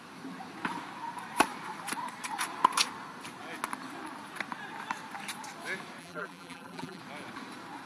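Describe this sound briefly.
Tennis balls struck by rackets and bouncing on an outdoor hard court: a series of sharp pops.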